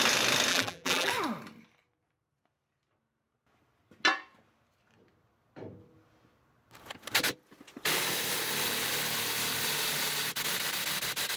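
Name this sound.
impact wrench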